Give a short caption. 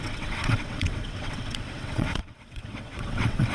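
Close handling noise as hands work a spinning reel and its line right at the microphone: rustling and small knocks.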